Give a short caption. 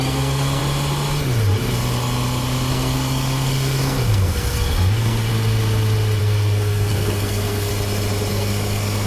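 Honda CB1000R's inline-four engine, close-miked on the bike while riding: it pulls away through the gears.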